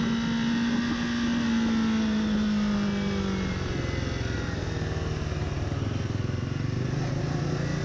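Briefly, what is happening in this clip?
Motorcycle engine running while riding, its revs rising and falling with the throttle.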